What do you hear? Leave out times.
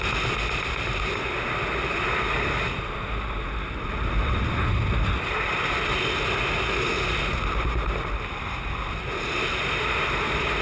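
Wind rushing and buffeting over the camera microphone in speed-wing flight, a steady noisy rush with a low rumble that swells and eases in gusts.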